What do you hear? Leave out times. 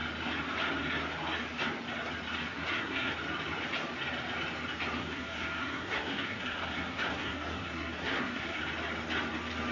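Buffet plate sheet making machine running: a steady mechanical whir with a low hum underneath and frequent irregular clicks and clacks, as the paper web is drawn over chain-driven rollers.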